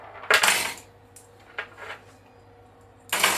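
PPU Partizan rifle bullets clinking as they are dropped back into a small metal cup: a sharp metallic clatter about half a second in, a few light clicks, then another clatter near the end.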